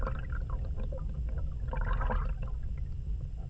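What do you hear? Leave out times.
Underwater sound picked up by a submerged camera as a soft-plastic eel lure is drawn through the water: a steady low rumble of moving water with scattered clicks and knocks.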